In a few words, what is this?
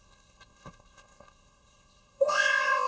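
cat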